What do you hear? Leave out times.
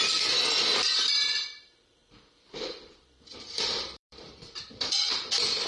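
Window glass being smashed.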